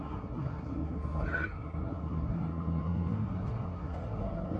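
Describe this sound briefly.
Electric train running, heard from inside the front car: steady rumble with wheels knocking over rail joints and points at uneven intervals, and the traction motors' whine gliding up and down.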